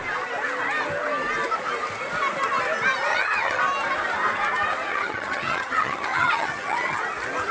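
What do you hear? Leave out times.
Many voices of children and adults chattering and calling out at once, with water sloshing and splashing as the children swim.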